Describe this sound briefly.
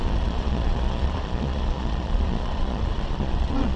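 Heavy rain falling on a car's windscreen and roof, heard from inside the cabin, over a steady low rumble of the car driving on a wet road.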